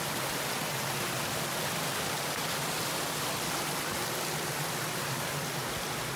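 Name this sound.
stream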